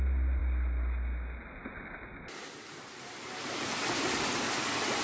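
A deep, muffled rumble with a low drone that fades out about one and a half seconds in. Then the steady rush of a waterfall pouring into its plunge pool rises and holds.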